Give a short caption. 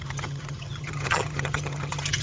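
Fish splashing and thrashing in a shallow, muddy water hole.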